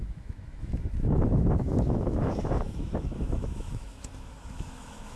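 Wind buffeting the microphone of a handheld camera outdoors, in uneven rumbling gusts that are strongest about one and a half seconds in and ease off near the end.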